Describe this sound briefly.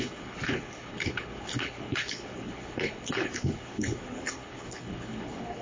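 Crunching chewing of tutong, the hard burnt rice crust scraped from the bottom of the pot. It comes as irregular sharp cracks, some in quick clusters.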